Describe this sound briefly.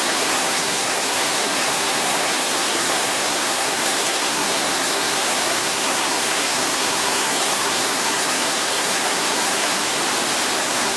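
Whitewater rapids rushing: a loud, steady, even noise of churning water that does not let up.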